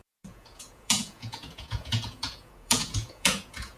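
Typing on a computer keyboard: an irregular run of separate keystrokes, a few of them struck harder than the rest.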